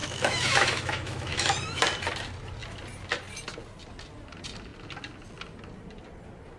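Door knob and latch of a glass-panelled door being worked: clicks and rattles, with a short creak, in the first two or three seconds, then quieter room tone.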